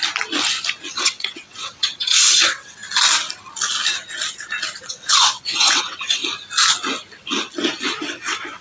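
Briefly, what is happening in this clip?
Two children biting and chewing crisp potato chips: a steady run of irregular crunches.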